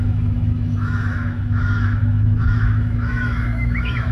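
A bird calling outdoors in a series of short, harsh, arched calls, about one every half second, over a steady low hum.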